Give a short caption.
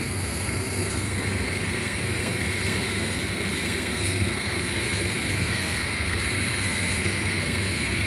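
Freight train rolling past: a steady low rumble with a rushing noise over it.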